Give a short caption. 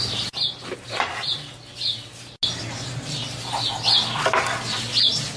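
Small birds chirping in short repeated calls, with a few sharp clicks and knocks of dishes and utensils in between.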